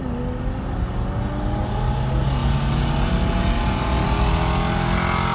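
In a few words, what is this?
car engine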